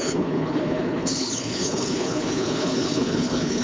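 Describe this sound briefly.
Small gasoline engine driving a Tannewitz bandsaw through a centrifugal clutch and belt, running steadily while the blade cuts a block of wood.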